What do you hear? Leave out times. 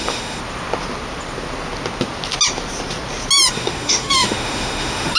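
Rubber squeaky toy shaped like a little shoe, squeaked by a Labrador retriever biting and mouthing it: about seven short squeaks, each dropping in pitch, coming in irregular bunches.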